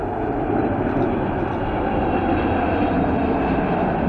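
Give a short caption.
Jet engines of a twin-engine widebody freighter flying low overhead with its landing gear down, a rumble that grows steadily louder.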